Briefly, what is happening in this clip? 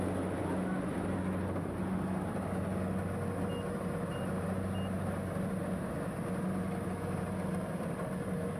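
Kubota DC-70 rice combine harvester running steadily under load while harvesting rice, a constant engine drone.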